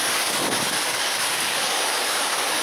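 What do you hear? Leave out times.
Strong wind blowing steadily.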